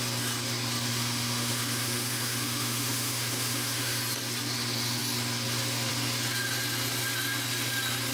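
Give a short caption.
Band saw running steadily, its blade cutting through a block of wood, over the constant hum of the motor.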